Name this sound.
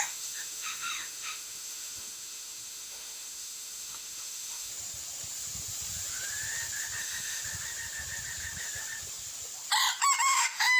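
rooster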